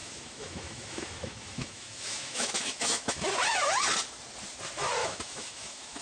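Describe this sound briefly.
Nylon shell of a down sleeping bag rustling and crinkling as it is handled, with a zipper being pulled.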